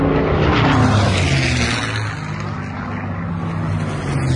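Single-engine propeller airplane flying low overhead, its engine droning with the pitch sliding down as it passes.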